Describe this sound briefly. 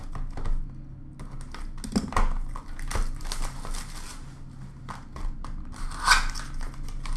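Trading-card pack wrappers being torn open and crinkled, with cards handled between the tears.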